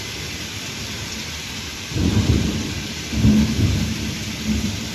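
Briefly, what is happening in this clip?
Thunderstorm: steady rain hissing.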